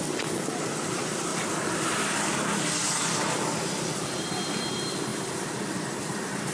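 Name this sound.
vehicle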